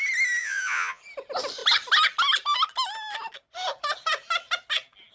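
A person laughing, pitched up very high by a helium voice-changing effect: a long squeal near the start, then a quick run of short, squeaky laughing bursts.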